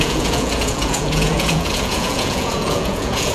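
Electric motor of a stand-on airport tow tractor whirring close by, over the steady murmur of a busy terminal crowd.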